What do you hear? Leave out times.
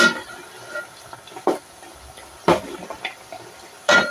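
Metal slotted spoon clinking and scraping against an aluminium pot of deep-frying meatballs: about ten irregular knocks, several with a short metallic ring, over a faint crackle of the hot oil.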